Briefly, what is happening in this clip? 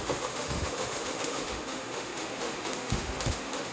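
Singer electric sewing machine stitching a seam through fabric.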